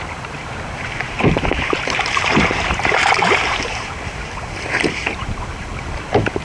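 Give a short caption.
Water slapping and knocking against an Ocean Kayak's plastic hull, with wind on the microphone.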